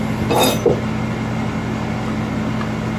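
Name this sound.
metal clink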